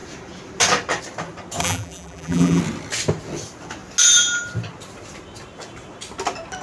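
Plastic printer housing parts being handled: a run of clicks and knocks with a duller shuffling knock near the middle, and one loud sharp knock about four seconds in that rings briefly.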